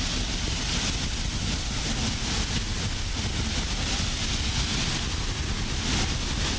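Waterfall rushing steadily, with wind buffeting the microphone in a low, uneven rumble.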